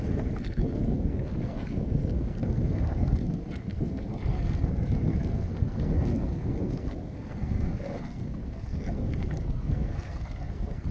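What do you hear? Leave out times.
Wind noise on the microphone over water sloshing and dripping from the strokes of a kayak paddle, rising and falling with each stroke.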